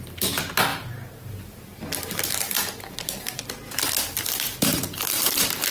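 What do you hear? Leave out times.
Thin clear plastic wrapping crinkling and rustling as hands handle a pencil case and unwrap it from its bag.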